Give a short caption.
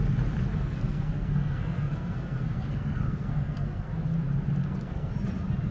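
Busy city street traffic.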